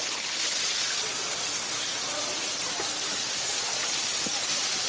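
Steady sizzling hiss of pork pieces frying in a deep fryer of hot oil, with a few soft taps of flour being scooped and tossed in a steel bowl.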